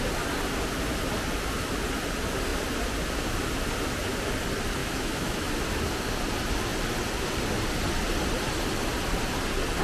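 Waterfall rushing steadily, an even hiss of falling water that cuts off suddenly near the end.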